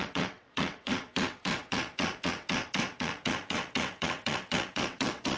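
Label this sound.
woodworking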